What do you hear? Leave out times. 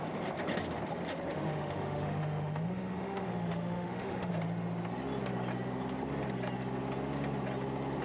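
Engine of a 1999 Chevrolet Tracker-based buggy running hard at speed on a bumpy dirt trail, its note stepping up and down several times with throttle and gear changes.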